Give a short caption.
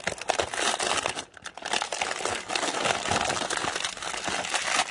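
Clear plastic shrink-wrap being torn and peeled off a cardboard box by hand. Scattered crackles and tears with short pauses.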